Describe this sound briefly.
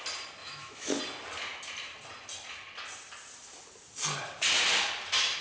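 A man's strained grunts, short and falling in pitch, repeated through a set of arm-wrestling training pulls on a strap handle hooked to a cable.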